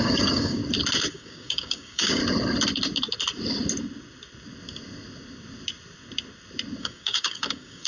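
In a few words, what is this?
keyboard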